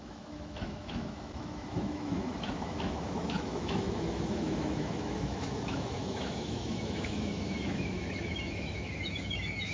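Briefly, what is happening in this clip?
Merseyrail electric multiple unit running into the station with a rising rumble.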